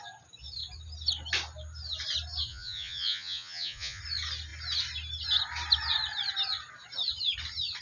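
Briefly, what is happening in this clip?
A group of young native chickens peeping nonstop.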